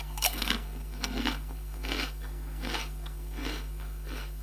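Someone biting into a crisp chip topped with barbecue sauce and chewing it: a sharp crunch about half a second in, then crunching chews roughly every three-quarters of a second that grow fainter.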